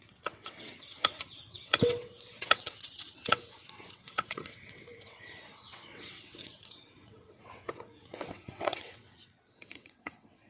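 Boiled potatoes being squeezed and crumbled by hand into an aluminium bowl: faint, irregular squishing and crackling with scattered small clicks.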